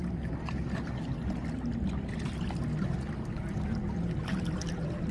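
Lake water lapping and sloshing gently, under a steady low rumble.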